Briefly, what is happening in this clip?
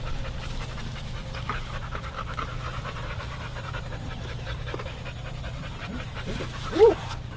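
Dog panting steadily.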